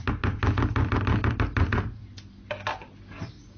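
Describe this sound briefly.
A metal utensil tapping against the rim of a plastic mixing bowl to knock whipped egg whites off it. A couple of single taps come first.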